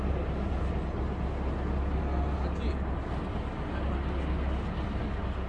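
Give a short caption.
A motor boat's engine running steadily under way, a constant low rumble mixed with rushing wind and water noise.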